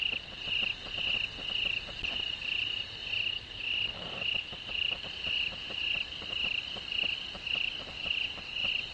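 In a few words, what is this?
insects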